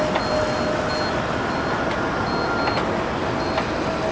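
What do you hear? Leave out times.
Airbus A320neo jet engines running as the airliner rolls out along the runway after landing, heard from a distance as a steady rushing noise with a faint hum. Faint, broken high-pitched tones come and go over it.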